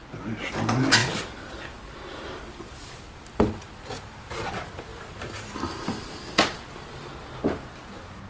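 Footsteps on bare wooden stair treads: a second of scuffing near the start, then three sharp, separate knocks spaced a second or more apart.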